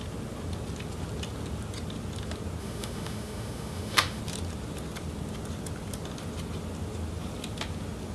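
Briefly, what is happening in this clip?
Light clicks and taps of a screwdriver and fingers working display cables and antenna wires loose inside an open Lenovo ThinkPad T470, over a steady low hum.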